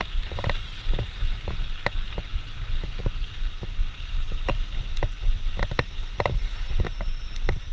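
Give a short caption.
Mountain bike rolling fast down a dirt trail, heard from a handlebar-mounted camera: a steady rumble of tyres on dirt and wind, with the bike clattering and rattling over bumps.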